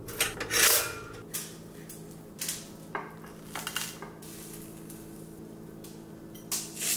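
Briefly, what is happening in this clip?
Kitchen food-prep sounds: short clinks and scrapes of cutlery against a ceramic plate, in scattered clusters.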